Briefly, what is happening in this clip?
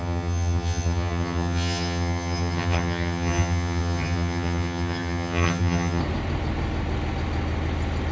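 Autocar ACX garbage truck pulling up and working its Heil automated side-loader arm. The engine drones heavily as the arm runs, with a series of bangs and clunks as the wheeled cart is gripped, lifted and tipped into the hopper.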